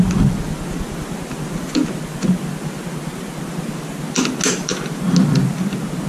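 Screwdriver ticking and clicking against the small screws and metal magneto plate of an outboard motor's ignition, with a few faint taps and a quick run of three sharp clicks about halfway through, amid soft handling bumps.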